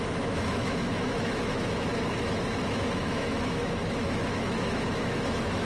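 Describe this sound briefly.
Engine of a rail fire-patrol vehicle running steadily as it travels along the track: a constant loud drone with a steady whine over rushing noise.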